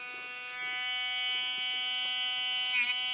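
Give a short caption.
Mini Dremel precision rotary cutter whining as its bit cuts along the edge of the metal shield on a phone motherboard, its pitch repeatedly dipping and recovering.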